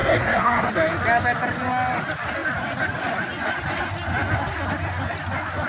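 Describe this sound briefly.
A flock of Javanese ducks quacking, many calls overlapping.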